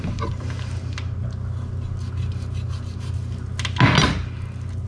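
Hands rubbing and handling wet raw chicken on a plastic cutting board, with two sharp knocks in quick succession about four seconds in as the chef's knife is set down on the board. A low steady hum runs underneath.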